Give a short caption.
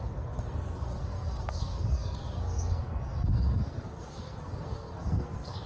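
Outdoor garden ambience: faint birdsong chirping on and off over a steady low rumble.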